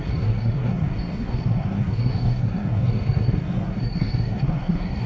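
Car engine idling in a stopped traffic jam, heard from inside the cabin as a steady low rumble. A faint short high beep repeats about once a second.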